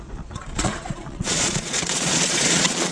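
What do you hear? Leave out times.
Rummaging by hand in a plastic wheelie bin: plastic bags and a paper bag rustling and crinkling, with scattered sharp knocks of cans and bottles.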